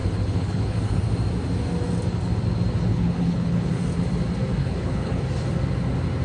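MARC bilevel commuter coaches passing close by at speed: a steady, loud rolling noise of steel wheels on rail, heaviest in the low end.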